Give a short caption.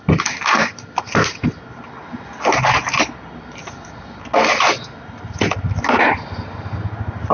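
Foil-wrapped trading-card packs crinkling and rustling in irregular short bursts as they are handled and stacked.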